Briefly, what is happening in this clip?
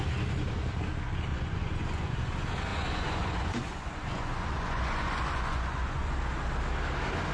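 Heavy recovery truck's diesel engine and road noise heard from inside the cab, a steady low rumble as it tows a loaded 26-tonne dustcart through slow city traffic.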